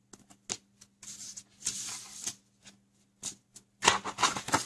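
Paper decal sheets being handled and laid down on a cutting mat: short rustles and light taps, with a longer bout of rustling near the end.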